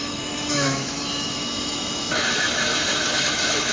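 Self-serve smoothie machine blending a cup of frozen fruit and vegetables: a steady motor hum with a whine, a brief rougher burst about a second in, then a louder, harsher churning from about two seconds in that cuts off sharply.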